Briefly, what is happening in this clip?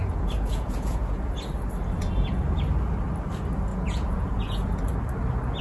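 Backyard birds calling: many short, scattered high chirps and a few low, wavering calls, over a steady low rumble.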